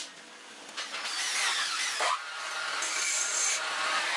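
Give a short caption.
Wood lathe running with a steady motor hum while a turning tool scrapes the spinning hardwood piece.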